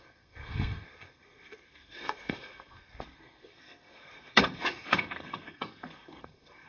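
A garden gate bangs shut about halfway through with one sharp knock, followed by a few lighter clicks, amid light footsteps and rustling.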